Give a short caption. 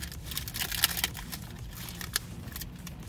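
Foil wrapper of a Pokémon TCG Chilling Reign booster pack crinkling and tearing as it is opened by hand, an irregular run of sharp crackles.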